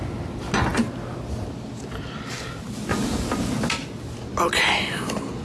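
Handling noise with two sharp clicks, about a second in and just before four seconds, and faint rustling between them.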